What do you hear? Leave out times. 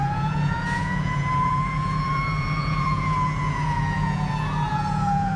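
Siren of a 2011 Pierce fire engine heard from inside the cab.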